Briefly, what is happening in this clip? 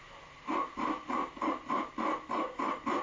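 Half-mature coconut being grated by hand.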